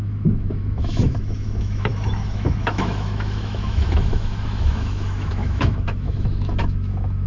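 Inside the cab of an old pickup with no transmission as it rolls along a rough dirt driveway: a steady low vehicle drone, with loose clicks, rattles and knocks from the cab and body.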